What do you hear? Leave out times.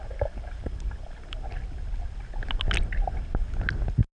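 Underwater noise picked up by a GoPro in its waterproof housing beneath river water: a muffled low rumble with scattered clicks and pops.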